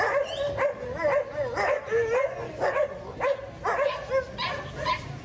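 Husky barking over and over in short yipping barks, about two a second, each with a wavering pitch.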